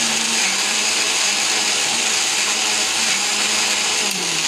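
Electric mixer grinder running at speed with its steel jar, grinding chutney; near the end the motor is switched off and its pitch falls as it winds down.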